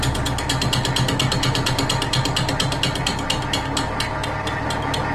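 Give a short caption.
Metal lathe boring out a broken cast iron flywheel. The boring bar makes a rapid, even ticking as it cuts through the jagged broken edges, over the steady hum of the lathe running.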